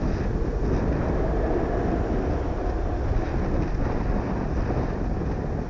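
Distant roar of a Boeing jet airliner's engines as it rolls out on the runway after landing, swelling for a few seconds and then easing, with wind rumbling on the microphone.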